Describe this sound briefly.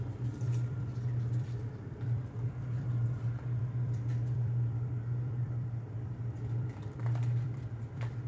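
A steady low rumble throughout, with a few scattered light clicks and taps.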